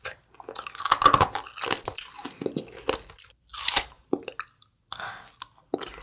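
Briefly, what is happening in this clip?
A person biting and chewing fresh watermelon: irregular crisp, wet crunches in clusters.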